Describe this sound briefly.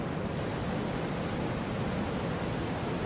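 Niagara Falls heard at close range: a steady, loud rush of falling water, with cascades pouring over the rocks below and a strong high hiss of spray.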